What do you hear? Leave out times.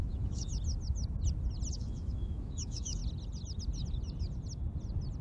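American pika calling.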